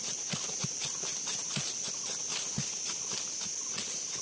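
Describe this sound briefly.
Machete blade chopping and shaving a bamboo stick.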